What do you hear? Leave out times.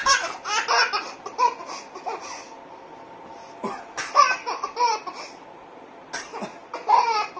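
A baby laughing in repeated bursts of giggles, the first spell starting with a high squeal, with two short pauses between spells.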